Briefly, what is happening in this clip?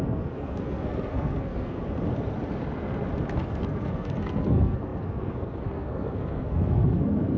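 Wind rumbling over the microphone of a moped rider on the move, a steady roar of road and wind noise.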